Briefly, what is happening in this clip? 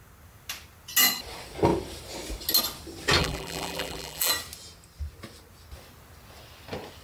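Metal clothes hangers clicking and clinking against a wardrobe rail as hanging clothes are pushed along it.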